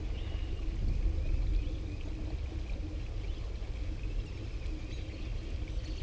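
Wind rumbling on the microphone, with a faint steady hum and a few faint chirps.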